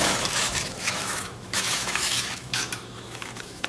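Pizza slices being served onto big chrome plates: a run of short scraping and clattering sounds of the plates and slices for the first two and a half seconds, then a single sharp click just before the end.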